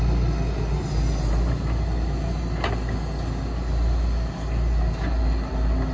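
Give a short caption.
Diesel engine of heavy construction machinery running steadily under load, with a few brief knocks.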